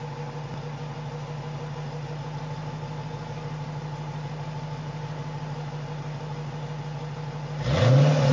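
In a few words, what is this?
car exhaust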